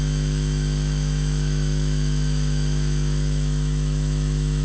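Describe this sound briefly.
Steady electrical mains hum: a low 50 Hz hum with a stack of higher overtones, holding an even level throughout.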